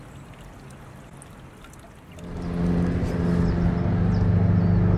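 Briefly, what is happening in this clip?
Small creek trickling faintly over stones.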